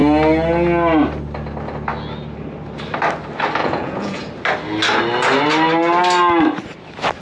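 Bull calf bawling twice, two long calls that rise and then drop sharply at the end. Between the calls come several sharp knocks and clatters.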